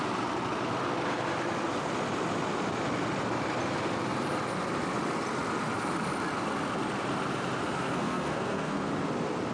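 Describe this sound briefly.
Motorbike engine running steadily under a wash of city traffic noise, heard from the pillion seat while riding.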